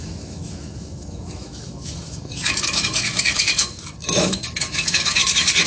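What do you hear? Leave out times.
Rapid scratchy scrubbing on the flange of a vehicle axle shaft, cleaning old oil and grease off it with solvent.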